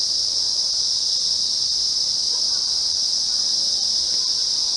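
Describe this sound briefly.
Steady, unbroken high-pitched drone of an insect chorus in woodland.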